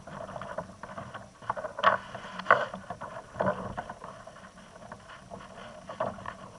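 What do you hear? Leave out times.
Sea water slapping and splashing against a plastic kayak's hull as it moves through choppy water, mixed with scattered small clicks and knocks.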